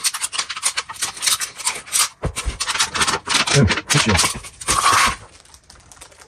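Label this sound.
aluminium can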